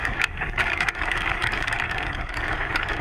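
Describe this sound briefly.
Mountain bike descending fast over gravel and dirt trail, heard from a camera mounted on the front fork: steady tyre rumble and wind on the microphone, with a constant rattle of clicks and knocks from the bike and loose stones.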